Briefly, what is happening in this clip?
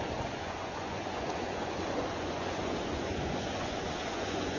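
Choppy water washing and splashing against shoreline rocks, a steady rushing noise.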